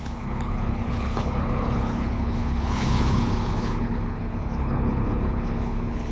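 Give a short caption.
Steady industrial machinery hum with several held tones and a deep rumble from a plastics-processing plant's hall, which the uploader attributes to shredders and granulators.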